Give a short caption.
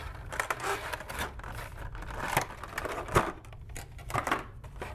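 Cardboard box and clear plastic packaging being opened and handled: irregular crinkling, scraping and clicking of plastic and cardboard as a charging pad is worked out of its tray.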